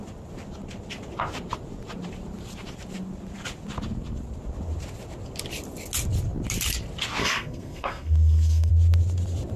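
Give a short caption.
Solid oak boards being shifted and slid against each other on a worktable: scattered wooden knocks and clicks, with a few longer low rumbles as boards slide.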